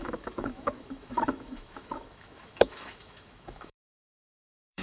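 Irregular knocks and clatter of bicycles being handled close by, with one sharp click near the middle. About four seconds in, the sound cuts out completely for about a second at an edit, and then a steady rush of riding noise starts.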